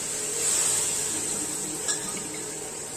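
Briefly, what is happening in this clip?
Prawn masala sizzling in oil in a metal kadai while a slotted metal turner stirs and scrapes through it, with scattered clinks of the turner on the pan.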